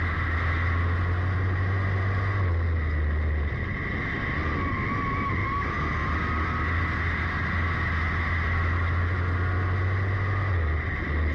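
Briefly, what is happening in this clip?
V8 engine of a 602 sportsman dirt-track car running hard at racing speed, heard from on board the car.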